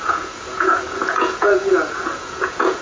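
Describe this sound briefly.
Muffled, unintelligible voices from a VHS home video playing through a television's speaker and picked up by a phone. The sound is thin and narrow in range, with a few short clicks.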